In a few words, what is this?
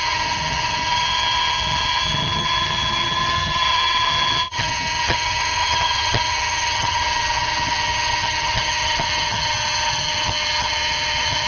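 RC helicopter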